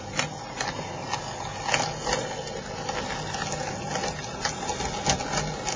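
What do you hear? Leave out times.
OO gauge model steam tank locomotive and coaches running along the track: a steady motor whirr with irregular clicks as the wheels cross rail joints and points.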